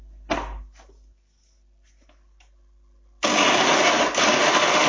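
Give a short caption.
Clinks and knocks of a steel spoon and bowl and the jar being handled.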